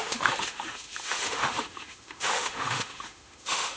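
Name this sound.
water splashing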